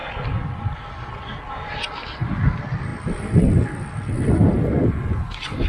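Wind buffeting the microphone of a camera on a moving road bike, in irregular low gusts over faint road noise, with a short click about two seconds in.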